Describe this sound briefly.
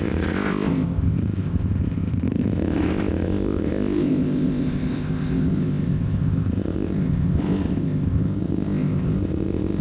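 Snow bike's 490 big-bore dirt bike engine on a Yeti 120 track kit, revving up and down again and again as it rides through deep powder.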